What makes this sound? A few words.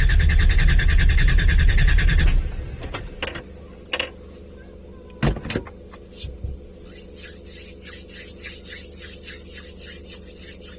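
starter motor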